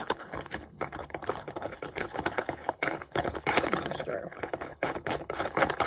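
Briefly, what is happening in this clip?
A foil food pouch crinkling while a long-handled spoon clicks and scrapes against it and a cook pot.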